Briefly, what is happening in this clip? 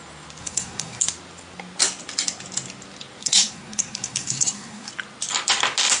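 Plastic LEGO bricks being handled and pressed together, clicking and snapping in irregular short ticks.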